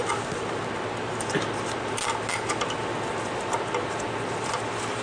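A nylon zip tie being fed and pulled tight around oxygen sensor wiring: faint plastic ticks, then two sharp clicks about a third of a second apart a little over two seconds in.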